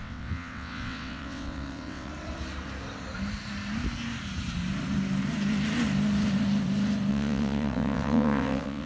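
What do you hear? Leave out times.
Comp safari off-road race cars running hard across a field, their engine notes repeatedly rising in pitch as they accelerate through the gears.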